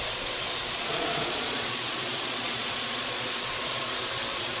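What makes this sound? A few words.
drone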